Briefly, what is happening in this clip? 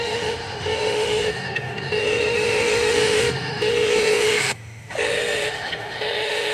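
Electric motors and gearboxes of radio-controlled model construction vehicles whining in short on-off bursts as they are driven and worked.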